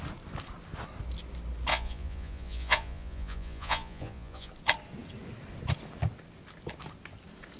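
Kit-Cat wall clock ticking about once a second, four sharp ticks standing out in the middle, with fainter clicks around them.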